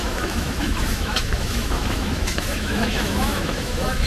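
Urban street ambience: passers-by talking indistinctly over a steady low rumble of traffic, with a few scattered clicks.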